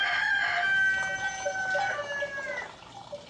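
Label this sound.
rooster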